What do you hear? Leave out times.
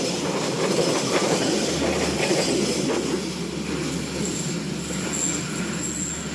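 A train approaching.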